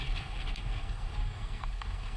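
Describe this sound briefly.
Motorcycle riding at road speed, heard from a camera on the rider: a steady low rumble of engine and wind on the microphone, with a few small sharp clicks.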